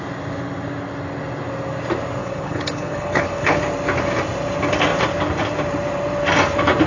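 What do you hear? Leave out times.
Hyundai hydraulic excavator working: its diesel engine runs steadily under a held whine.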